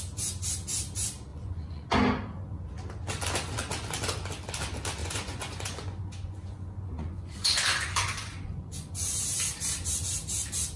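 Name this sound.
spray bottle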